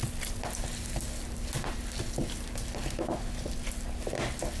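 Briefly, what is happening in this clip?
Gloved hands kneading minced meat and onion for kebab in a stainless steel bowl: wet squelching, with sharp slaps of the mince.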